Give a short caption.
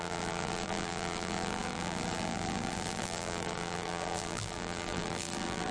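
Generator engine running steadily: a constant engine hum, with a few faint clicks over it.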